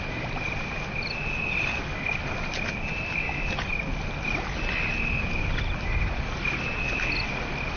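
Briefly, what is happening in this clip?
Crickets trilling at night.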